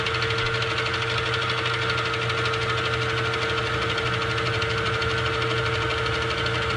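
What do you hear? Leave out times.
Milling machine running steadily with a steady whine as a small starter drill bit cuts a pilot hole into a two-stroke crank's flywheel, removing metal to balance the crank.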